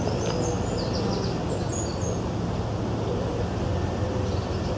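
Outdoor background ambience with a steady low hiss, and small birds giving a few short high chirps in the first half.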